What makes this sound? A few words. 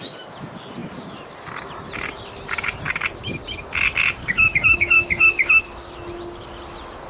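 frog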